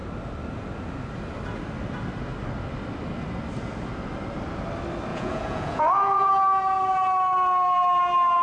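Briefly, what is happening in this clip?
A fire engine idles under a steady low rumble of street noise.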